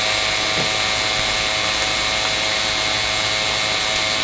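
Steady background hum with a faint click about a second in.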